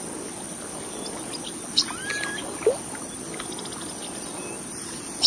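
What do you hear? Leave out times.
Outdoor nature ambience.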